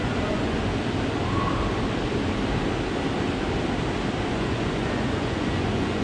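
Steady rushing ambient noise of an underground metro platform.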